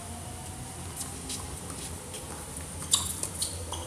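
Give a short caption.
Tennis ball struck by racquets in a singles rally.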